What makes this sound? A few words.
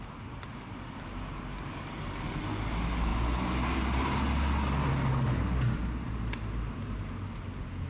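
car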